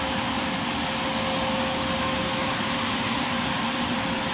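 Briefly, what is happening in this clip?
Touchless car wash blower dryers running.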